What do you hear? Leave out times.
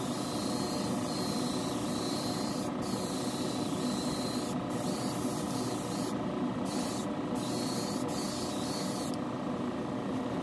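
Steady hiss of clear coat being sprayed onto a plastic model car body.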